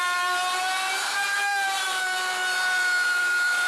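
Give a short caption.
Electric router with a round-over bit cutting the edges of wooden chair slats.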